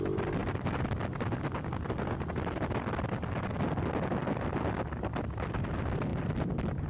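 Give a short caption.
Motorcycle engine running while riding, with heavy wind buffeting on the microphone.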